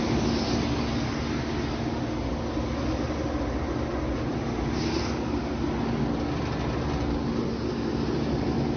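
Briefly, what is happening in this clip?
Old General Electric 4-ton central air conditioner condenser unit, dated to about 1971, running: a steady compressor hum under the rushing of its condenser fan. Low rumbles of wind on the microphone come and go.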